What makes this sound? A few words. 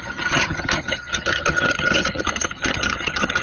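plastic bag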